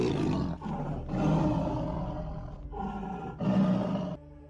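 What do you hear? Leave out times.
Tiger roaring.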